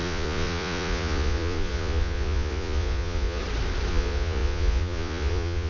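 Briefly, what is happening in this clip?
Steady, loud noise of a car driving through heavy rain, heard from inside the cabin: rain on the windshield and body and tyres on the wet road over a low rumble of engine and road.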